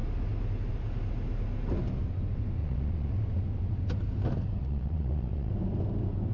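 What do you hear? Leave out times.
Piper Arrow's four-cylinder Lycoming engine and propeller heard from inside the cabin, running steadily on short final.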